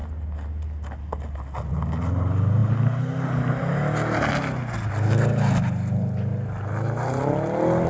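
Subaru hatchback's flat-four boxer engine running low for about two seconds, then revved up and down several times as the car slides and spins on packed snow, with tyres churning and spraying snow.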